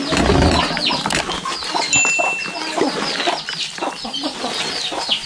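Chickens clucking in the background, with the crackle and rustle of hands tossing salted sliced cabbage in a plastic basin.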